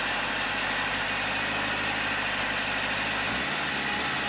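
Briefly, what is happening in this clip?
Ford Transit van's diesel engine running just after a hard cold start on jump leads, its speed dropping and picking up again several times as it settles.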